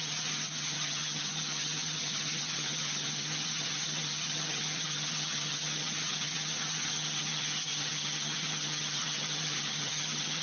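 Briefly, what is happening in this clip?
Diced potato and broccoli frying in olive oil in a frying pan: a steady sizzle, with a low hum underneath.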